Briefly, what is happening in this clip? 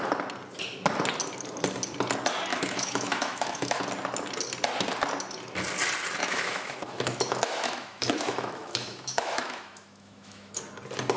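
Many marbles rolling and clattering down a Hape Quadrilla wooden marble run: a dense, constant stream of clicks and clinks as they hit the wooden rails, the spirals and each other.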